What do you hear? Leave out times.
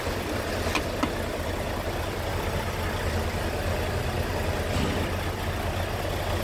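Scania R tractor unit's diesel engine idling steadily.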